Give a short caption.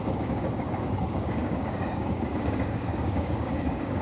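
ALCo WDM-3A diesel locomotive (a rebuilt WDM2) chugging as it approaches.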